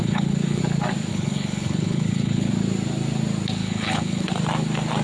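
An engine running steadily at low revs, with short high chirps over it near the start and again in the second half, and two sharp clicks.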